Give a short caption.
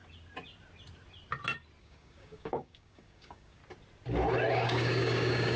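Small electric wood lathe running while a hand-held turning tool cuts the spinning wooden mallet handle, giving a steady motor hum under a rough scraping of wood, with short breaks as the tool comes off.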